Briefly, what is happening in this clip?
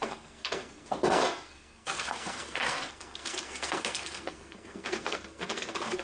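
Cardboard and plastic toy packaging being opened and handled: irregular rustling, scraping and knocking.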